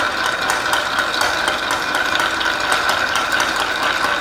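Bar spoon stirring ice cubes in a glass mixing glass of vodka and vermouth, the ice clinking against the glass in a steady run of clicks, a few a second. The clinking stops at the very end as the stirring ends.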